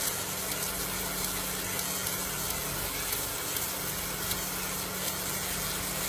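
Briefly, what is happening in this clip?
Laser marking machine running while it engraves lettering into a metal firearm receiver: a steady hiss over a low hum.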